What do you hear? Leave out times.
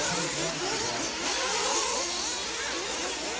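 Several radio-controlled off-road buggies racing, their motors revving up and down in overlapping rising and falling whines.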